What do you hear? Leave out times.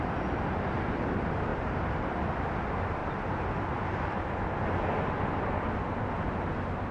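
Jetfoil (high-speed jet boat) cruising slowly hull-borne with its foils extended, giving a steady rushing noise from its gas turbines and water jets.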